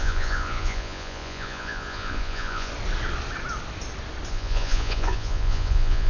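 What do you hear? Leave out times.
Small birds chirping in short repeated calls over a steady low rumble.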